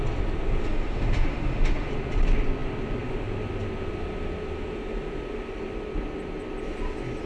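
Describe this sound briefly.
Ride noise inside a moving Ikarus 412 trolleybus: the electric drive's hum and whine shift in pitch with speed over a steady road rumble, with scattered rattles from the body and fittings.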